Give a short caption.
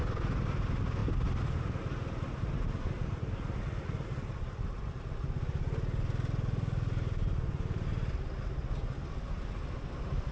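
Scooter-type motorcycle engine running while riding through city traffic.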